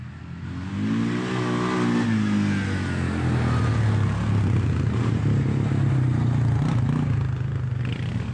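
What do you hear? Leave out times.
A small off-road vehicle's engine revving and accelerating, its pitch rising and falling.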